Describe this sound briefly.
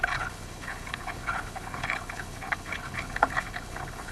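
Eurasian siskins pecking and shuffling through black sunflower seeds on a wooden feeder tray: a faint, irregular patter of small clicks and taps.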